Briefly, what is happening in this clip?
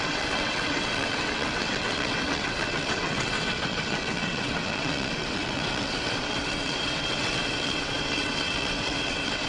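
Empty steel coal hopper cars of a freight train rolling past at a steady speed: continuous rumble and clatter of the wheels on the rails, with steady high-pitched ringing from the wheels.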